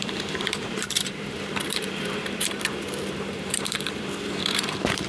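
Irregular small clicks and light metallic clinks of an ignition coil, its plug connector and hand tools being handled as the coil is plugged back into the engine, with a quick cluster of clicks near the end.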